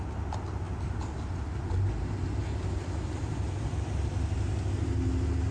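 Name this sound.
horse hooves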